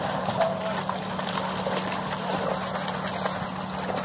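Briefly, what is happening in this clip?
Water and yearling trout gushing out of a fish-stocking truck's discharge tube and splashing into the lake. The rush is steady.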